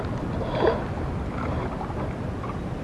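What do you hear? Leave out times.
Spinning reel being handled and wound on a fishing rod.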